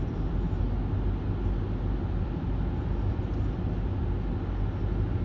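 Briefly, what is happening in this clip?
Steady road noise of a car being driven, heard from inside the cabin: a low rumble of engine and tyres on the pavement.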